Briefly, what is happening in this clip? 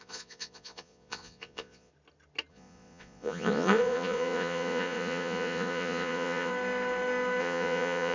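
Light clicks and rubbing from hand work on the CNC machine's parts.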